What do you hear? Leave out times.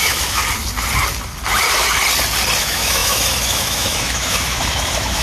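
Wind buffeting the microphone over a steady rustle of dry fallen leaves as a WLToys RC buggy drives through the leaf litter.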